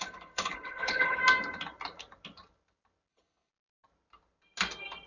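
Typing on a computer keyboard: a quick run of keystrokes for about two and a half seconds, a pause, then another short burst of keys about four and a half seconds in.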